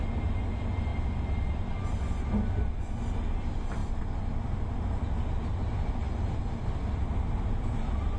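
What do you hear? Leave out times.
Steady engine and tyre noise heard from inside the cab of a large road vehicle cruising on a motorway, mostly a deep low rumble.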